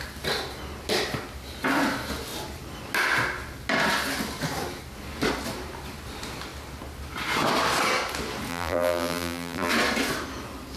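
Small metal taping knife scraping and tapping as it spreads Laticrete Hydro Ban liquid waterproofing membrane along a shower curb: a string of short, irregular scrapes, several starting with a sharp click, roughly one a second.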